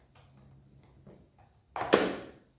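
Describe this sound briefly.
Hose and cordless pressure-washer gun being packed into a Miniko hard plastic carrying case: handling noise and light plastic knocks.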